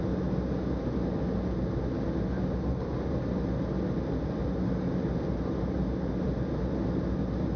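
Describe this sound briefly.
Cabin noise inside an Embraer 190 taxiing, heard from a seat over the wing: a steady hum from its General Electric CF34-10E turbofans at taxi power, with a constant low tone.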